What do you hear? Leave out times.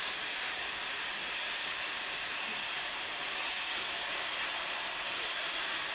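Steam locomotive starting slowly away with its cylinder drain cocks open.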